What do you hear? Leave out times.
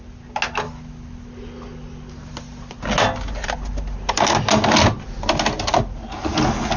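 Sharp VC-A38 VHS video cassette recorder's tape mechanism working: a few faint clicks.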